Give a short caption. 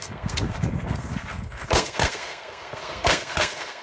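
Handgun shots fired fast in close pairs and quick strings, with short breaks between groups of shots, as in a practical-shooting stage run.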